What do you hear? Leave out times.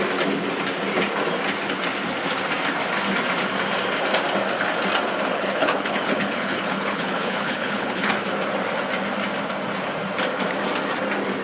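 Model train running along the track, its wheels clicking irregularly over the rails above a steady low hum.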